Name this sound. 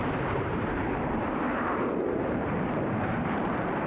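jet engine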